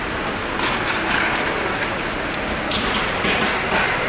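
Supermarket indoor ambience: a steady hum of store background noise, with a few sharp clicks and knocks, loudest in the last second.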